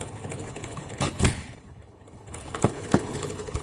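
Scale-model Briggs double side shaft gas engine running on propane fed through a makeshift pipe-tube mixer. It fires in pairs of sharp pops about every second and a half, with a steady mechanical clatter from the engine between them.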